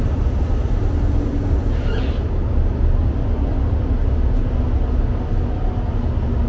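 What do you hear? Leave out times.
Inside the carriage of a diesel multiple unit running at speed: a steady low rumble of wheels on rail and the underfloor engine.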